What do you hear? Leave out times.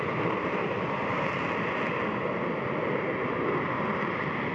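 F-35B's jet engine and lift fan running at high power in slow, gear-down STOVL flight: a steady, loud jet noise with a high whine that drifts slowly in pitch.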